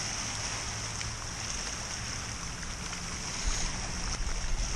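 Wind buffeting the microphone in uneven gusts, heaviest in the last couple of seconds, over small waves lapping on a stony shore.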